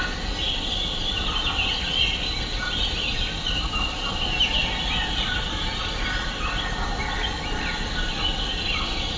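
Outdoor ambience of many birds chirping at once, a dense, steady chatter of small high calls.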